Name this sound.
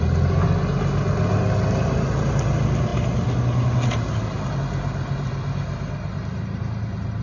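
diesel engine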